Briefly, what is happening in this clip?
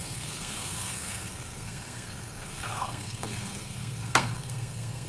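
Chicken pieces, tomatoes and spices sizzling in a karahi over a gas flame as they are stirred with a long spoon, a steady high hiss. A few sharp knocks of the spoon against the pan.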